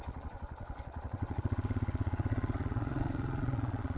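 Single-cylinder Royal Enfield Himalayan 411 motorcycle engine running with a steady pulsing beat, getting louder about one and a half seconds in as it takes more throttle.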